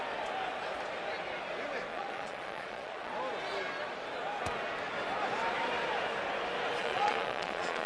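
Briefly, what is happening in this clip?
Arena crowd at a boxing match: a steady din of many voices talking and calling out at once.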